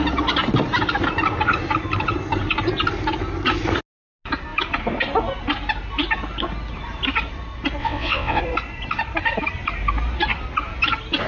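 A flock of helmeted guinea fowl and chickens clucking and chattering in many short calls. The sound cuts out briefly about four seconds in.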